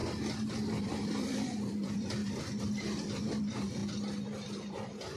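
Ashok Leyland 14-tyre truck's diesel engine running steadily while the truck cruises, heard inside the cab as a steady hum over rumble and road noise.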